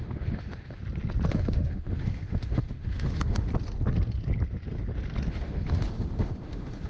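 Wind buffeting the microphone of a camera on a mountain bike descending a dirt trail, with frequent sharp clicks and rattles from the bike over the rough ground.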